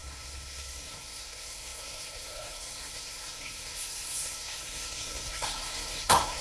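Murukulu deep-frying in hot oil in a pan: a steady sizzle that slowly grows louder. A single sharp knock about six seconds in is the loudest sound.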